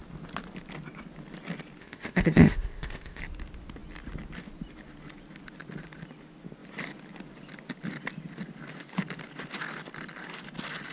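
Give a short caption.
Irregular rustling, crackling and scraping of grass blades brushing against a handheld camera.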